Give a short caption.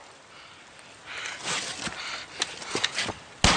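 Battle gunfire: rapid bursts of automatic fire mixed with single rifle shots.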